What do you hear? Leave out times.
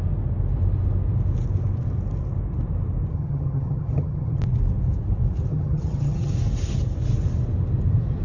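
A car's engine and tyre noise heard from inside the cabin while driving.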